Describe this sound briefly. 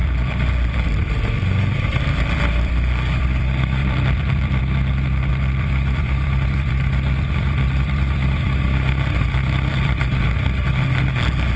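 The small engine of a mini Corvette race car running steadily at speed, heard from its hood.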